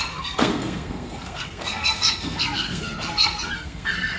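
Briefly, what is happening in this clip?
Caged palm civets giving repeated short, high, warbling squeaks and chirps.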